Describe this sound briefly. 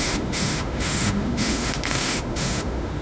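Aerosol spray paint can: first shaken.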